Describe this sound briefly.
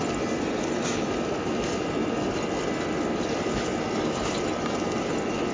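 Airbus A320 jet engines running at takeoff thrust, heard from the cabin over the wing during the takeoff roll: a loud, even rush with a steady high whine of several tones above it.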